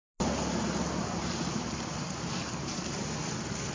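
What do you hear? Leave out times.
Steady outdoor background noise with a low hum, like distant road traffic.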